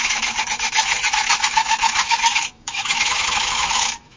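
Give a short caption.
Hand file scraping back and forth across the steel cutting jaws of farrier hoof nippers held in a vise, sharpening the edges.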